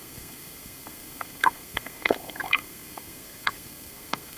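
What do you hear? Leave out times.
Water lapping and gurgling against a camera held half in and half out of the sea surface, heard as scattered sharp clicks and small wet pops.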